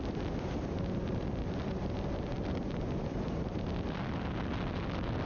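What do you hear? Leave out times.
Kawasaki Ninja ZX-10R's inline-four engine running at a steady cruising pitch that drifts slowly up and down, heard under loud wind noise on the microphone from riding.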